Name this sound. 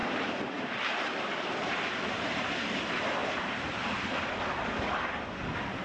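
jet airliner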